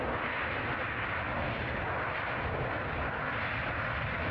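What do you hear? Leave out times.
Boeing 737 jet engines on the landing rollout.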